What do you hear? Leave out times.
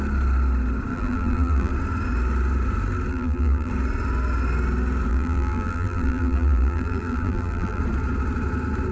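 2012 Yamaha 950 cruiser's V-twin engine running in traffic, heard up close with a low rumble of wind and road noise.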